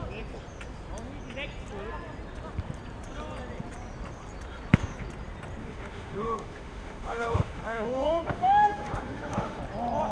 river Wuhle, Hellersdorf, Berlin - Sunday soccer at stadium Wuhletal
sound of a soccer game, Sunday late winter afternoon
(SD702, AT BP4025)